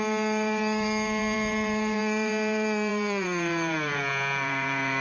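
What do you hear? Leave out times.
Raduga R10R 10 cc two-stroke glow model-aircraft engine with a muffler, running at high revs while driving a propeller.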